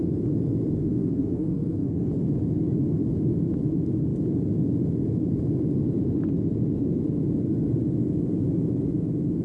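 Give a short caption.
Steady jet-engine and airflow noise inside the cabin of a Boeing 737 climbing out after takeoff: a loud, even rumble.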